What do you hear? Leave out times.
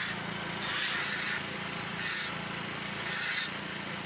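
Small single-cylinder-class diesel engine of a mobile concrete mixer running steadily at constant speed, turning the drum.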